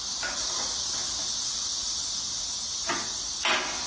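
Small steel conveyor idler rollers being set into slotted steel idler brackets: a few light metal clacks, the loudest near the end, over a steady high hiss.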